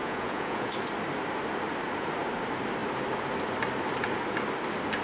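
Steady hiss of room noise, with a few faint clicks about half a second in and again near the end.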